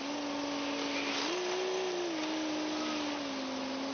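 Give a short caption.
Railway snowplough pushing through deep snow.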